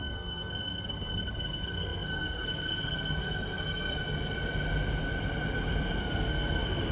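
Electric suburban train moving past close by, a rumble of wheels on rails under a steady high-pitched whine, growing louder throughout.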